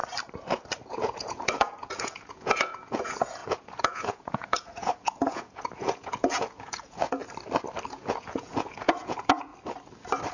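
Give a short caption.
Close-miked wet chewing and slurping of spicy seafood noodle stew, a constant run of irregular mouth clicks and smacks, with occasional clinks of a wooden spoon and chopsticks against the metal pot.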